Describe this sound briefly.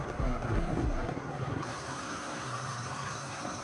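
High-powered countertop blender motor running at full speed, churning a thick load of tomatoes, vegetables and soaked bread into gazpacho.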